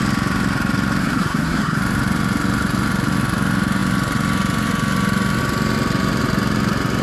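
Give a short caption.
Honda portable gasoline water pumps running steadily at a constant speed, a continuous engine hum with a steady whine, as they pump water out of the muddy pond.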